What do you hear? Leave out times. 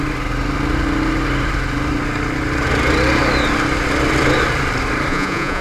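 Honda TRX500 Foreman ATV's single-cylinder engine running under way, its pitch rising and falling with the throttle several times.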